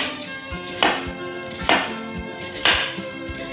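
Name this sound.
knife chopping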